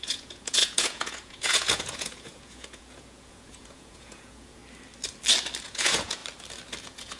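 Foil trading-card packs being crinkled and torn open by hand, in three bursts of rustling: about half a second in, about one and a half seconds in, and again from about five to six seconds in.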